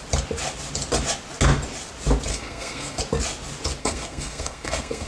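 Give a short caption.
Hands kneading a soft yeast dough of flour, milk, water and oil in a glass bowl.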